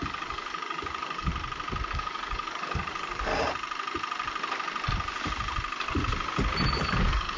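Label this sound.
voices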